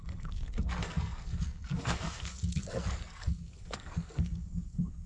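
Wind rumbling on the microphone, with water splashing and sloshing in short surges about once a second.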